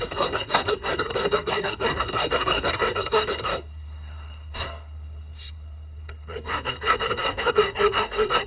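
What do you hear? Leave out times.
Hand file scraping back and forth across the solder-filled muzzle end of side-by-side shotgun barrels, dressing the solder flush with the steel. Fast, even strokes with a metallic ring.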